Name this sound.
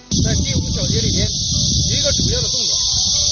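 speech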